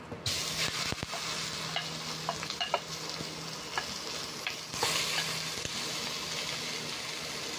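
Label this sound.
frying chicken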